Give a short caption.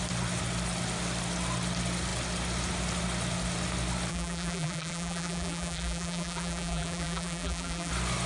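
Butter sizzling and frying in a pot, a steady hiss over a low hum.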